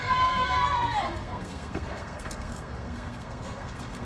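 A person's long, drawn-out shout, held on one pitch and then falling away a little over a second in, with a short knock about two seconds in. A steady low rumble runs underneath.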